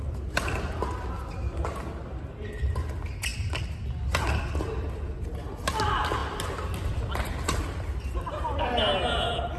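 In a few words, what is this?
badminton racket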